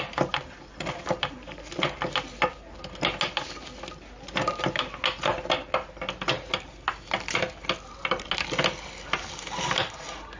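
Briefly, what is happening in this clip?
Firecrackers clattering against a plate and against each other as a hand stirs and scoops through the pile: a rapid, irregular run of light clicks and rattles.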